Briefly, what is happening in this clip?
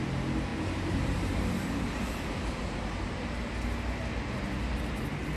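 Steady low background rumble, like traffic noise.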